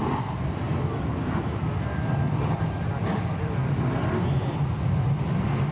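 A pack of Brisca F1 stock cars' V8 engines running together at low speed, a loud, steady low rumble as the cars roll slowly past.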